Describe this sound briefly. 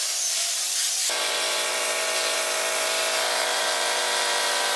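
Steady rasping noise.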